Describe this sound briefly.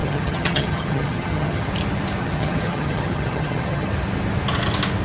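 Scattered light metallic clicks and clinks of a floor jack and hand tools being worked under a truck cab as it is lowered onto its mounts, over a steady low hum.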